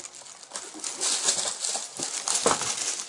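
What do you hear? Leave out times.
Tissue paper inside a cardboard shoebox rustling and crinkling as it is handled and pulled back from a pair of sneakers, with a few knocks of the box.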